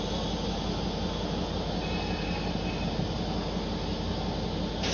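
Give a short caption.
Passenger train standing with its machinery running steadily.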